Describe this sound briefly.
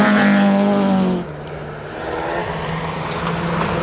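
Rally car engines at full throttle on a gravel stage, revving up and dropping sharply at each gear change, several times over, with a hiss of gravel and tyres under them.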